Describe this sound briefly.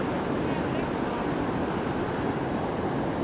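Steady rushing of river water flowing out below a dam.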